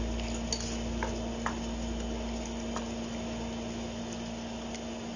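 Chicken pieces and chopped tomato sizzling in a nonstick frying pan, stirred with a wooden spatula that gives a few light clicks and scrapes against the pan. A steady low hum runs underneath.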